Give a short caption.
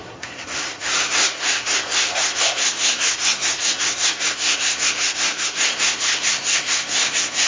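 Hand sanding on a car's door panel.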